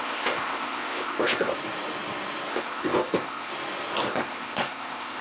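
A handful of light knocks and clacks of small objects being handled and set down on a workbench, some coming in quick pairs, over a steady hiss.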